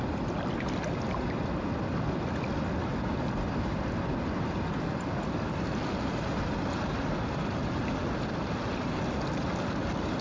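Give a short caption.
Shallow sea surf washing steadily.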